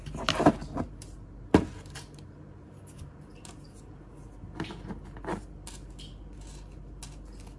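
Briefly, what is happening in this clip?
Small plastic toy pieces and a plastic capsule being handled on a table: scattered clicks and taps, with a few louder knocks, over a low steady hum.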